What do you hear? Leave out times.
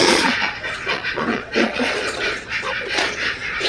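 A duck quacking over and over in the background, with close-up chewing and the small clicks of fingers mixing rice.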